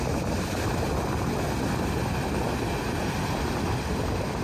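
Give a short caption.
Rough, storm-driven sea surf breaking on a beach, mixed with strong wind rumbling on the microphone: a steady low noise with no distinct breaks.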